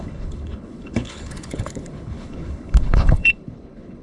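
Handling noises: scattered light clicks, then a brief loud clatter of knocks about three seconds in, ending in a short high squeak.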